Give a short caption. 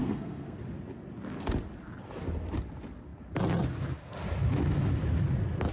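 Aerial firework shells bursting overhead: a series of sharp bangs over a rolling low rumble.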